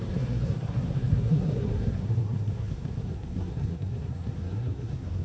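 Outboard motor of a canoe running steadily at low speed, a low even engine rumble that swells slightly about half a second in.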